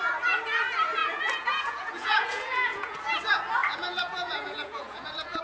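Many children's voices chattering over one another, a crowd of overlapping talk and calls.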